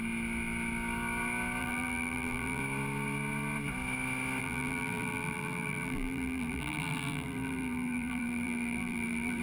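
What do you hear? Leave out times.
Motorcycle engine heard from onboard on a winding road, its revs rising and falling smoothly through the corners, with several sudden jumps up in pitch as it is shifted down, over a rush of wind.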